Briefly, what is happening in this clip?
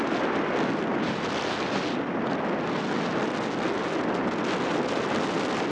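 Steady rush of riding wind on the microphone of a camera mounted on a moving motorcycle. A Yamaha XTZ 750 Super Ténéré's parallel-twin engine runs low beneath the wind.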